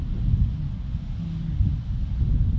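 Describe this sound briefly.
Wind buffeting the microphone.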